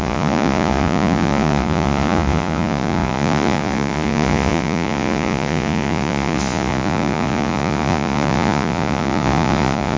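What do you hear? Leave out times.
Steady hum and rumble of a KTM electric commuter train standing at the platform with its doors open.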